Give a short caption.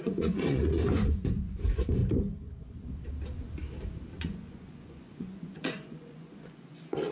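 Hand screwdriver with a Torx bit working screws out of an ice maker's metal cube-cutter grid, with irregular clicking, scraping and clinking as the grid is shifted about on a wooden bench.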